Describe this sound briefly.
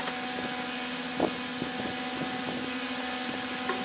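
Steel jaws of a lathe's three-jaw chuck being taken out and refitted by hand: scattered sharp metal clicks.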